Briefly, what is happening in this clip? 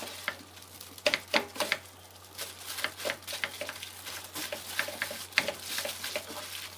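Wooden spatula stirring and tossing a stir-fry of bracken, beef and mushrooms in a non-stick frying pan, many quick clacks and scrapes over a light sizzle.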